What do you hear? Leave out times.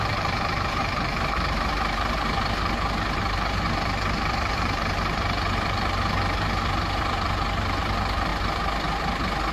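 Scania P310 fire truck's diesel engine idling steadily.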